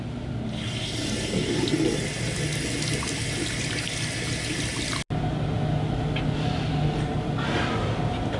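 Bathroom sink faucet turned on and water running into the basin with a steady hiss for about four seconds, cut off suddenly about five seconds in.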